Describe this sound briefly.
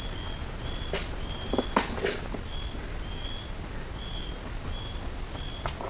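Steady high-pitched drone of tropical insects.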